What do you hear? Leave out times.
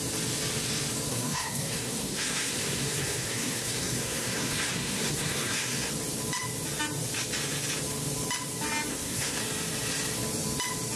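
A 12 kW fiber laser cutting head slicing 8 mm carbon steel plate: a steady hiss of the assist-gas jet and sizzling molten metal, with a low steady tone underneath.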